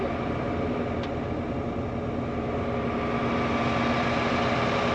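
A motor running steadily with an even hum and a few held tones, getting a little louder in the second half.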